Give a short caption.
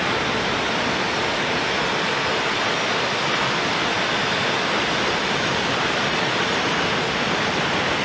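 Freight train of loaded flat wagons and covered goods wagons rolling steadily past, a continuous even rushing noise of wheels running on the rails.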